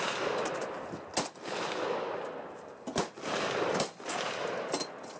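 Rifle shots from several guns on an outdoor firing line, at irregular intervals: about six loud, sharp reports and some fainter ones, each trailing off in a long echo.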